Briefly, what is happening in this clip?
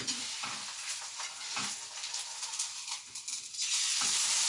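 Spatula tapping and scraping on a frying pan as a thin pancake is worked out of it.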